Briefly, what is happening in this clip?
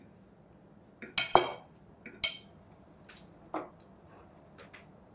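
Cutlery clinking against ceramic dinner plates during a meal: a few sharp, scattered clinks.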